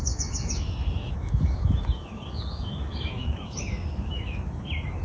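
Small songbird singing: a quick trill of about six high notes near the start, then a run of varied chirps and swooping whistles. A steady low rumble runs underneath, swelling about one and a half seconds in.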